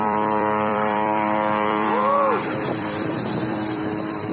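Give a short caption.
Large ship's horn sounding two long steady blasts.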